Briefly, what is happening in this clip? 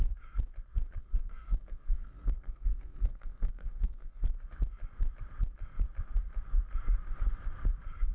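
A runner's footfalls on a dirt trail, a quick steady beat of thuds picked up by a camera carried on the runner, with a low rumble of movement between steps.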